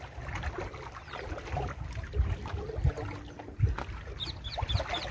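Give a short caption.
Small lake waves lapping against shoreline rocks, with wind rumbling on the microphone.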